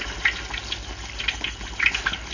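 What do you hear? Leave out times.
Whole chickens deep-frying in hot oil in a wide wok: a steady sizzle dotted with small crackles.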